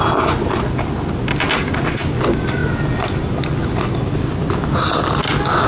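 Close-up eating sounds: chewing and crunching raw vegetables, an irregular run of crisp crunches.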